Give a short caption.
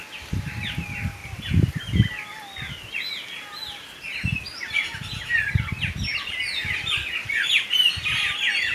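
A chorus of many small birds chirping and twittering at once, their calls overlapping thickly.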